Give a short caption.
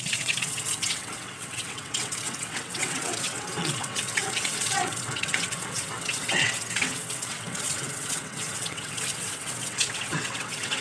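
Water from a garden hose splashing onto a wet dog's coat and the concrete floor: a steady hiss of running water broken by irregular spatters.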